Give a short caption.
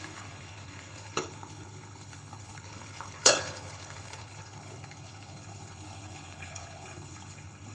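Pork and lai xaak (mustard greens) sizzling quietly in a kadai.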